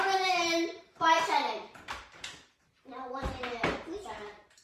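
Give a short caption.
Children's voices talking and calling out over one another in a small room.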